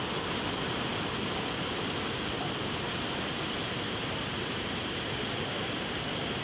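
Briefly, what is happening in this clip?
Steady rushing noise of an outdoor storm, wind in the trees and possibly rain.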